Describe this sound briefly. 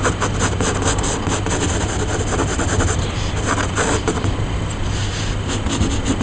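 Graphite pencil scratching across paper in clusters of quick, short sketching strokes, over a steady low hum.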